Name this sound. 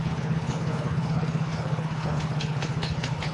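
scooter engine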